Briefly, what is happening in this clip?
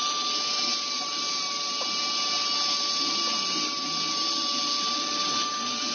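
Mini rotary engraving grinder running with a steady high whine as its small burr grinds into a sonokeling wood knife handle, with a scratchy scraping hiss from the cutting.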